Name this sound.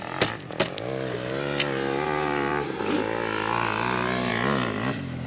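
dirt bike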